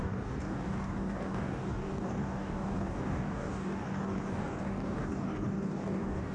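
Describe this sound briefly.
Small motor watercraft under way at speed: its engine drones steadily under heavy wind and water rush on the microphone.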